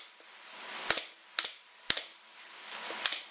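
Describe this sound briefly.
A steady mechanical hum with scattered light wooden knocks as pine boards are laid into a table frame.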